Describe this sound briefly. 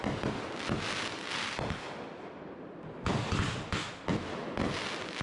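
Consumer aerial fireworks going off in a near-continuous barrage: many sharp launch reports and bursts in quick succession over a crackling haze.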